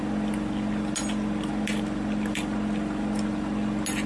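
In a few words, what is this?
cutlery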